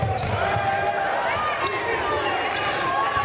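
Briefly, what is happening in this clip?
Live basketball game sound in a large gym: players and spectators shouting and calling out, with the ball bouncing on the hardwood court.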